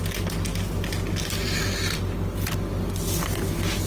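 Bag crinkling and rustling as a bowstring is pulled out of it by hand: scattered small clicks and crackles, with a short sliding hiss about two seconds in, over a steady low hum.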